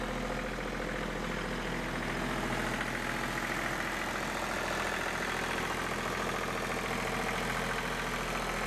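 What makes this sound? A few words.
tractor engine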